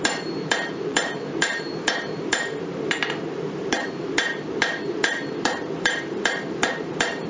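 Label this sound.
hammer on anvil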